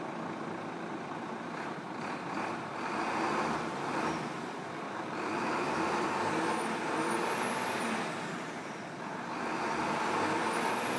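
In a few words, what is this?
bus engine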